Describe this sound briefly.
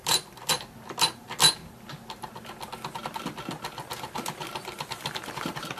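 Brass key blank being rocked back and forth under turning pressure in a Master Lock No 40 disc padlock, impressioning it so the discs mark the blank. A handful of sharp clicks.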